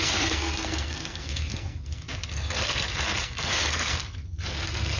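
Clear plastic sleeve crinkling as it is pulled off a paper-wrapped rolled canvas, in handling bursts with short pauses.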